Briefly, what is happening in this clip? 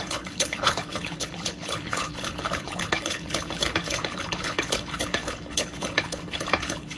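Wire whisk beating an egg mixture in a glass bowl: fast, dense clicking and scraping of the wires against the glass.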